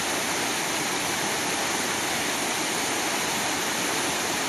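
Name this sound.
stream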